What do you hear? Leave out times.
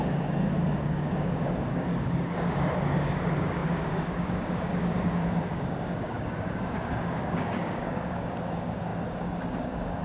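SEPTA Kawasaki subway-surface streetcar running slowly through the tunnel over curved track, with a steady low hum, a few sharp clicks as the wheels cross rail joints and switches, and faint wheel squeal.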